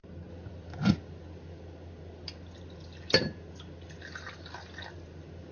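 A few drops of water falling from a kettle's spout into a glass measuring jug of water, with light glass clinks and one sharper clink about three and a half seconds in.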